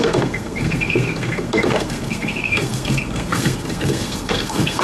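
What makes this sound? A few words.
drinking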